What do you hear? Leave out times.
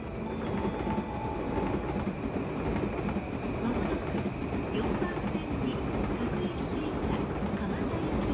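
Electric train running past at close range.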